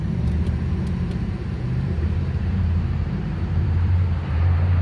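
Tow truck's engine idling steadily, a low even rumble.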